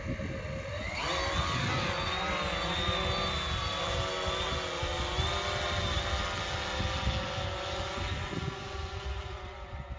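Condor fishing drone's motors and propellers spooling up from idle about half a second in and lifting off with a high, many-toned whine, then running steadily as it climbs away towing a baited fishing line, fading a little near the end.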